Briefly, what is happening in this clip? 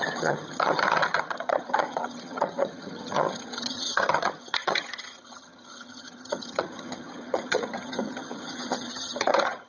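Plastic toy cups, dishes and teapot clicking and knocking together as a child handles them, in scattered irregular taps.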